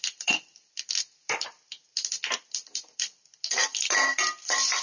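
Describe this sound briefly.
A small steel spoon clinking sharply and repeatedly against a glass spice jar and a metal kadai as asafoetida is tapped into the tempering.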